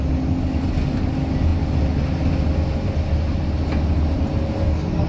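Scania L94UB Wright Solar bus's rear-mounted nine-litre five-cylinder diesel engine driven hard, heard from inside the passenger saloon: a loud, steady low drone with a higher held tone that fades near the end.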